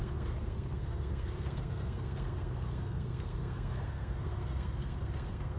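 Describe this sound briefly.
Air-cooled flat-four engine of a 1950s VW bus running under way on a rough dirt trail, with a steady drone and the body rattling and ticking over the bumps.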